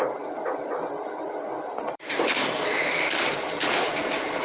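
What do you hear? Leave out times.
Steady hum inside a moving elevator cabin.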